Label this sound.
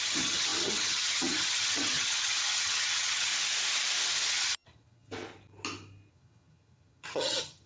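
stir-frying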